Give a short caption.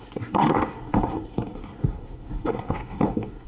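Hands handling a cardboard card box and a stack of trading cards: scattered clicks, scrapes and rustles.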